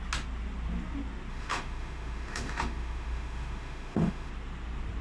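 Sharp plastic clicks from a LEGO-brick M416 toy rifle being worked by hand: a click about half a second in, another just under two seconds in, a quick double click, then the loudest, a clack with a dull knock about four seconds in as the charging bolt is pulled.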